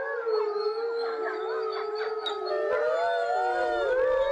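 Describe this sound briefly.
Pack of wolves howling in chorus: several long howls overlapping, each gliding up and down in pitch. Group howling of the kind a pack sets off when one of its members is taken out of the enclosure for a walk.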